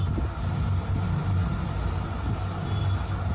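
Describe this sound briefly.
Low, uneven background rumble with a faint steady hum running through it.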